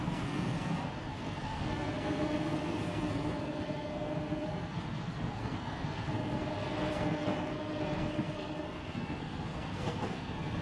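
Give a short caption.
Mild-steel economy passenger coach running at speed: a steady rumble of wheels on rail with clicks over the rail joints.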